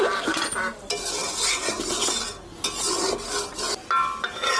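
Metal spatula stirring chicken curry in an aluminium karahi, scraping and clinking against the pot's sides in repeated strokes. The curry has just been thinned with water after browning.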